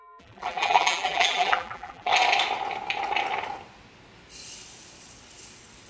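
Boiled chickpeas tipped into a clear plastic mini chopper bowl in two pours, each a loud rattling patter. From about four and a half seconds in, sesame seeds pour in with a fainter, fine hissing patter.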